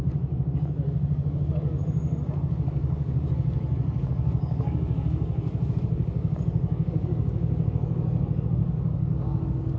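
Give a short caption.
SUV engine running close by, a steady low rumble, with faint indistinct voices.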